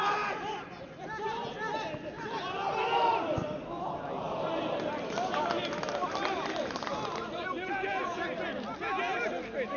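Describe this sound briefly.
Overlapping shouts and chatter from many voices at a small football ground, spectators and players calling out over one another, with no single voice standing clear.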